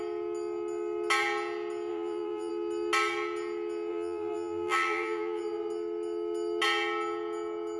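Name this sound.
bell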